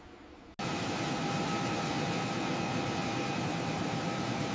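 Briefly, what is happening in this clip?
Jet airliner turbine noise: a steady whine of several tones over a loud, even rush of air.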